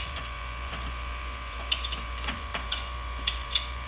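Light scattered clicks and rattles of a metal junction cover plate, conduit connector nut and stripped wires being handled, about five of them, over a steady background hum.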